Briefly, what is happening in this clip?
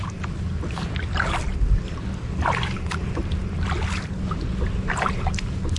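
Kayak paddle strokes.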